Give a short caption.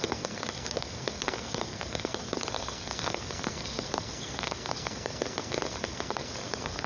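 Steady rain falling, with many irregular drops ticking sharply close by.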